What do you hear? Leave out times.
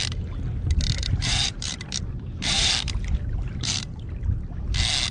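Water slapping and rushing against a fishing kayak's hull.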